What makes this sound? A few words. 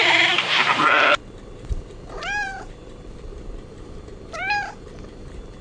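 goat, cat, sheep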